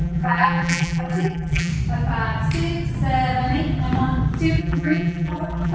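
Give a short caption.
A woman's voice vocalizing the rhythm of a swing dance routine in sung, scat-like syllables while she dances, with shoes stepping and tapping on a wooden floor. A steady low hum runs underneath.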